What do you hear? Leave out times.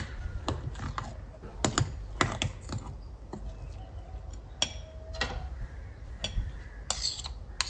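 Metal spoon stirring thick chickpea-flour batter in a glass bowl, with irregular sharp clicks of the spoon against the bowl's side.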